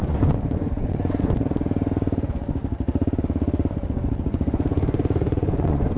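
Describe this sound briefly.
Kawasaki KLR650's single-cylinder four-stroke engine running under load on a dirt trail, its note rising and falling slightly with the throttle.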